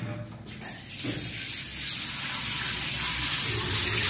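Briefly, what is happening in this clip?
Kitchen tap running onto peeled kiwifruit in a stainless-steel mesh colander, the water splashing over the fruit as it is rinsed.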